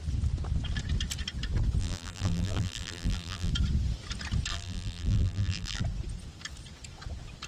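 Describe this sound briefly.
Cotter pins being fitted and bent over on a steel solar tracker post: scattered sharp metal clicks and taps.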